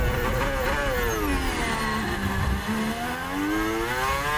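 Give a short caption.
Onboard sound of a Ferrari Formula 1 car's turbocharged V6 hybrid engine under hard acceleration, its pitch climbing again and again through quick upshifts.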